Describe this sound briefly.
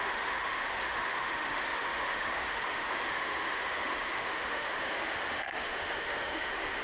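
Shallow river water rushing over rocks in riffles, a steady rush with no break.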